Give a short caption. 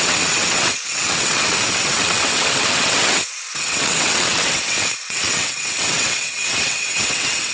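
Angle grinder with a diamond blade cutting into marble: a loud, harsh grinding broken by many short gaps as the blade is eased off and back onto the stone.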